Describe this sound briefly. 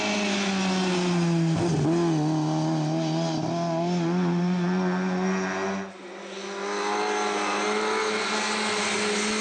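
Lada 2107 rally car's four-cylinder engine running hard at high revs, mostly steady in pitch, with several brief dips where the revs drop and climb again. The sound breaks off and resumes sharply a few times.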